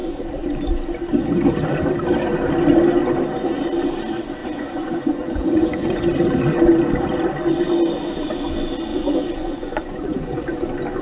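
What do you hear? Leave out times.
Scuba diver breathing underwater through a regulator.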